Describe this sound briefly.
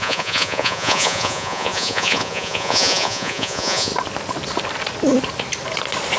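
Cat crunching dry kibble: faint, irregular crunches and clicks.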